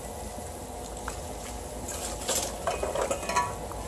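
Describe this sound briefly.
Pot of pork sinigang broth boiling with a steady bubbling.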